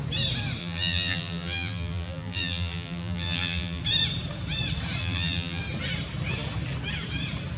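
A run of high, squeaky animal calls, each rising and falling in pitch, two or three a second, over a steady low rumble.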